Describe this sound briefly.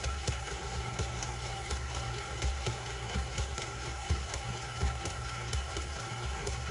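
Stand mixer running at low speed with its whisk beating warm egg whites and sugar for a Swiss meringue: a steady motor whine.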